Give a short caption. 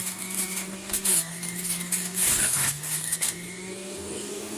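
Electric centrifugal juicer running on beets and carrots: a steady motor whine that sags in pitch several times under load and picks back up, with loud bursts of grinding as vegetables are fed onto the spinning cutter.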